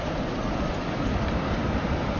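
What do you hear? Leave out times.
Wind rushing over the microphone of a camera on a moving bicycle.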